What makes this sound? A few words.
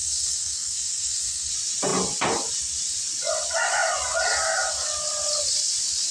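rooster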